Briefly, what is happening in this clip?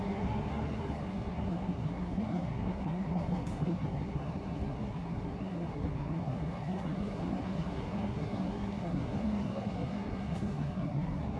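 Cabin noise aboard a British Rail Class 156 Super Sprinter diesel multiple unit in motion: a steady low rumble from its underfloor six-cylinder Cummins diesel engine and its wheels on the rails, with a few faint clicks.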